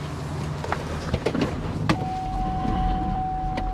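Pickup truck engine idling while an electric winch lowers the vintage Holmes wrecker boom. There are a few metal clanks, and from about two seconds in a steady whine from the winch motor.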